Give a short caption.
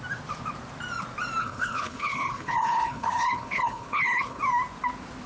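Five-week-old Bolonka Zwetna puppies whimpering and yipping.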